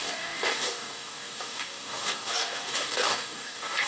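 Scissors cutting the packing tape on a cardboard box: a few scattered snips and scrapes, the loudest a longer scrape about three seconds in.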